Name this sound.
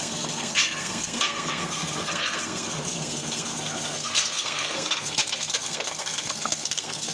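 shredder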